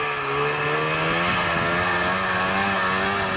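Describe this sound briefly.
1995 Polaris Indy Trail 500 snowmobile's two-stroke engine running under load through deep snow, its note rising and falling with the throttle.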